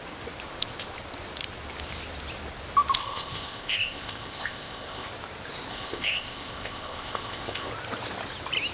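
Mangrove ambience: a steady, high-pitched insect chorus. Short chirps come about every two and a half seconds, with one lower call about two and a half seconds in.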